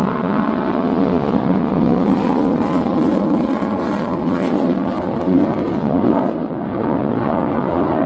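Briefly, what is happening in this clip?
Mitsubishi F-2 fighter's single turbofan jet engine running at high power through a display pass.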